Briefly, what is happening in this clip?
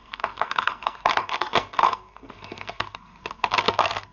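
Kinetic sand crunching and crumbling as a knife slices through it, in several short bursts of fine crackling.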